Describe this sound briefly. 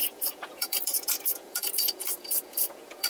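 Torque wrench ratcheting on the main bearing cap nuts of a small block Chevy.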